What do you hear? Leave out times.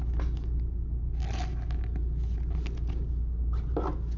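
Trading cards handled with gloved hands: a card slid into a plastic sleeve and a rigid clear plastic toploader, with soft scrapes and rustles and a few sharp clicks.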